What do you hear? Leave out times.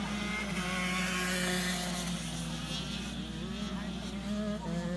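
Several racing kart engines running at once, with pitches rising and falling as they accelerate and lift through the corners.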